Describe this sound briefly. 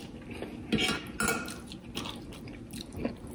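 Soft chewing and mouth sounds of a person eating, with a few scattered light clicks.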